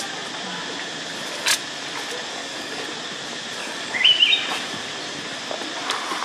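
Outdoor ambience with a steady background drone, a single sharp click about one and a half seconds in, and a short high chirping animal call, rising in steps, about four seconds in.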